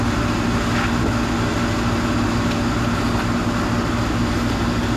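Steady low mechanical hum with a constant tone, unchanging throughout.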